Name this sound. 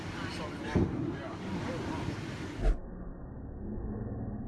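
thunder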